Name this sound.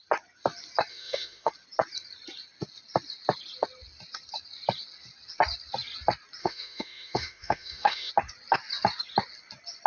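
mortar and pestle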